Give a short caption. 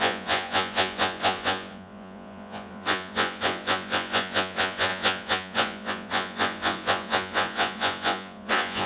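Body hammer tapping thin sheet steel against a flat dolly.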